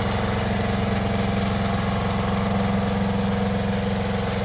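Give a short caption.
BSC walking tractor's engine running steadily under load while its PTO-driven rotary plough turns the soil into a ridge.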